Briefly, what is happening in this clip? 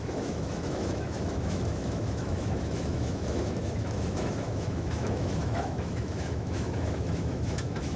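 Wood-fired steam locomotive running, heard from its tender as a steady rumble and rattle.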